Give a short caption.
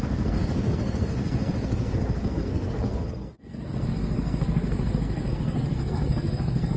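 Helicopter cabin noise: a loud, steady drone of engine and rotor, in several clips cut together.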